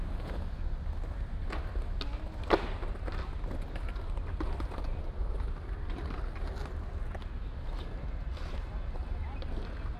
Poznan, downtown, Marcinkowski's Park - skatepark
(binaural) skate park, a bunch of teenagers riding their skateboards, doing tricks on the ramps and rails, hanging out. (luhd PM-01/sony d50)
Poznań, Poland, September 2015